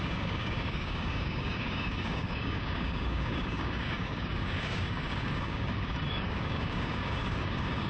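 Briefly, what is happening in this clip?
Steady rushing wind and road rumble from a car driving alongside a moving passenger train.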